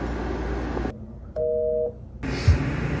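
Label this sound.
granola bar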